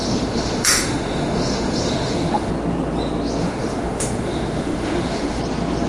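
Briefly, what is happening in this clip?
Birds chirping in a steady string of short, high chirps.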